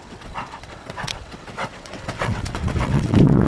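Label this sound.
horse hooves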